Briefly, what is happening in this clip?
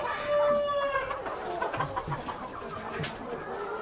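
White Sultan chickens clucking and calling.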